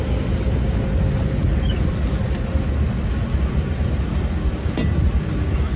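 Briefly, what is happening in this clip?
Wind buffeting the microphone over the steady low rumble of a river tour boat under way.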